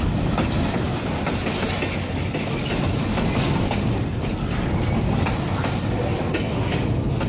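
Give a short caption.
Double-stack container well cars rolling slowly past on jointed rail: steel wheels clicking over the rail joints while the cars creak under their weight.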